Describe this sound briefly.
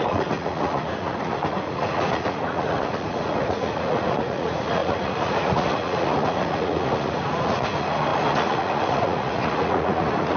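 KiHa 40 diesel railcar running steadily along the line, its wheels clicking irregularly over the rail joints.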